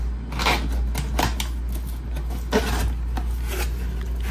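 Cardboard box being opened by hand: the lid and flaps scrape and rustle in a few short strokes, about a half, one and a half, two and a half and three and a half seconds in.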